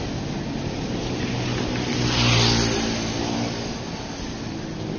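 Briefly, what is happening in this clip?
Road traffic.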